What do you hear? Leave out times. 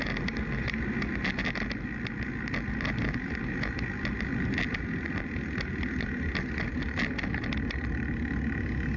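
Steady rumble of wind on the microphone and tyre noise from a bicycle riding beside a busy road, with car traffic passing, a faint steady high whine and occasional small clicks and rattles.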